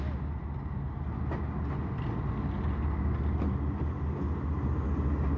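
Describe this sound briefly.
GE U20C (GEU20) diesel-electric locomotive passing close as it pulls away with its train, the diesel engine running with a steady low rumble.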